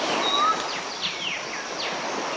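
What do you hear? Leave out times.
Outdoor ambience.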